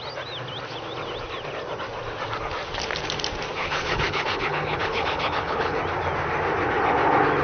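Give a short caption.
Drone of a Lockheed Hercules's four turboprop engines and propellers, a steady low hum growing louder as the low-flying plane approaches.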